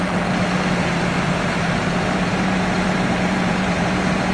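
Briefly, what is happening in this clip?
Lorry's diesel engine running steadily with a constant low hum, driving the hydraulics of the lorry-mounted Palfinger crane that is holding the load.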